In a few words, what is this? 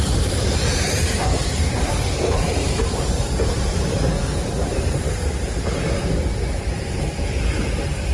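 steam train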